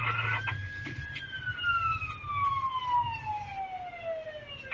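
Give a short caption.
Emergency-vehicle siren on a wail cycle.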